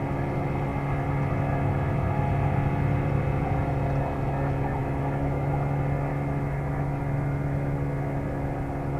Sollefteå, Sverige - Fishing with net in the river
On the World Listening Day of 2012 - 18th july 2012. From a soundwalk in Sollefteå, Sweden. Some fishing from boats and the opposite shore (1 people in the boat and three people on the shore, fishes with a net in the river Ångermanland, in swedish this old traditional way of fishing in the river is called "dra not" in Sollefteå. WLD
Sollefteå, Sweden, 18 July 2012